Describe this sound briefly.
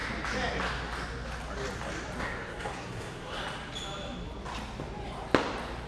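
A table tennis ball clicking sharply.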